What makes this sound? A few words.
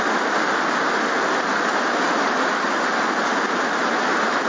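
rain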